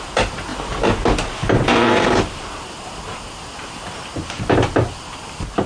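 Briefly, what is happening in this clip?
Small knocks and clicks of mugs and food being handled on a wooden table, scattered a few at a time.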